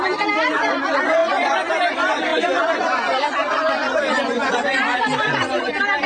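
Speech only: several people talking over one another, the overlapping voices of a group of women and children.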